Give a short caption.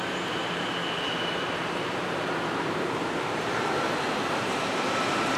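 New Holland CR8090 combine harvesting corn, with a T9.450 four-wheel-drive tractor pulling a grain cart alongside: a steady machinery drone.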